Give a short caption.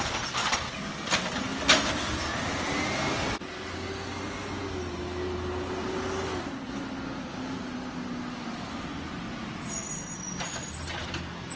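Automated side-loader garbage truck powered by compressed natural gas, working its hydraulic arm.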